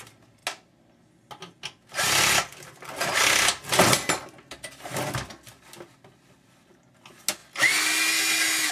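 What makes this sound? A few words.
power drill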